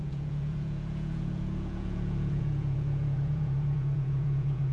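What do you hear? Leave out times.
Fiat 124 Spider Abarth's turbocharged 1.4-litre four-cylinder at a steady fast idle just after a cold start, heard at the exhaust tips.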